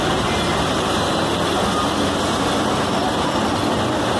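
Busy street traffic noise with the engines of MSRTC buses running as they move slowly through the street; a steady, even din.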